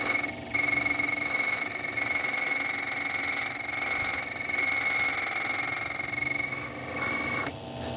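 Key-duplicating machine cutting a key blank: a loud, steady high whine of the cutter on metal. It breaks off briefly just under half a second in and drops down near the end.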